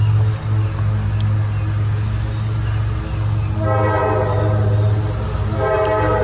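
Diesel locomotive running with a steady low drone, its multi-tone horn sounding two blasts: a longer one about three and a half seconds in and a shorter one about five and a half seconds in.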